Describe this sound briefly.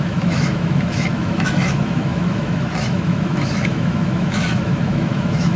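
Kitchen knife cutting tomatoes on a plastic cutting board.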